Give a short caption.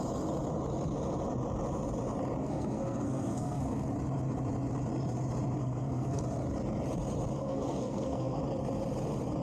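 Towboat's engine running steadily at low speed, an even low hum that holds the same pitch throughout.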